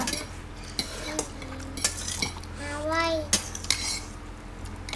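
Forks and spoons clinking and scraping against plates and a metal pan as people eat noodles, a scatter of short clicks. A brief vocal sound comes about three seconds in.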